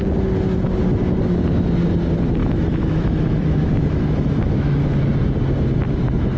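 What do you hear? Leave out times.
Kawasaki Ninja ZX-10R's inline-four engine from on the bike, its note slowly falling under heavy wind noise on the microphone.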